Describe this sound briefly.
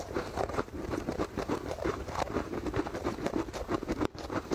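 Close-miked chewing of a crisp puffed-grain cake: a continuous run of crackling crunches from the eater's mouth.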